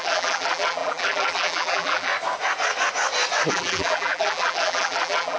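Spirit box sweeping through radio stations: an even chop of static at about six pulses a second, with a brief low sound about three and a half seconds in.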